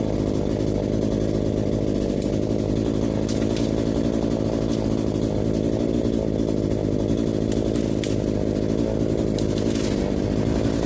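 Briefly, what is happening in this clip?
Small two-stroke gas chainsaw on a long pole, running steadily as it cuts up in the branches of a crepe myrtle, with a few sharp snaps.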